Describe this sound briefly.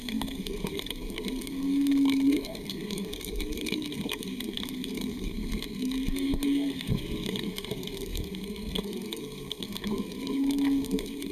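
Muffled underwater sound picked up through a camera's waterproof housing.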